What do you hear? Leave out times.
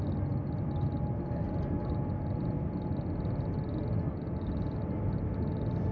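Steady loud running noise inside the cabin of the Shanghai Maglev, a Transrapid maglev train, at high speed, with a faint whine that rises slowly in pitch as the train gathers speed toward 300 km/h.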